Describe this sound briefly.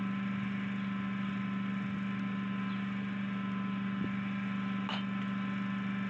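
Riding lawn mower engine running steadily in the distance, a constant drone.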